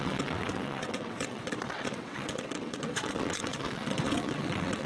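Fireworks display going off: a dense, irregular run of pops and bangs, several a second, over a continuous rumble.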